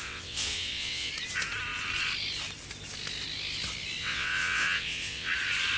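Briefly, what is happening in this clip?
A colony of azure-winged magpies giving harsh alarm calls over and over, several birds at once, as they mob a ladder snake climbing to their nest.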